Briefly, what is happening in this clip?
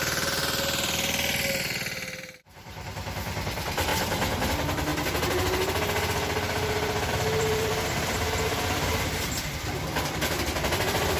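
Yağmur YET 510 patpat's engine running as the vehicle drives, its pitch rising and falling several times as the speed builds and eases.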